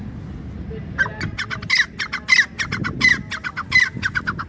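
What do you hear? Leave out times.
Grey francolin calling: a fast, rhythmic run of short, high notes.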